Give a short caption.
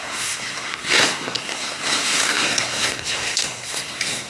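Irregular rustling with scattered sharp clicks and knocks.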